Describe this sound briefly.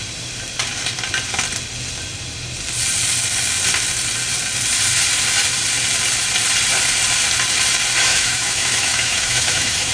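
Potato wedges and broccoli sizzling in a small cast-iron skillet.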